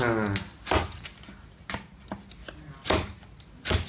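Sharp knocks of a hand tool striking cardboard firework tubes packed in a rack. Three loud strikes come about a second in, just after three seconds and near the end, with fainter taps between them.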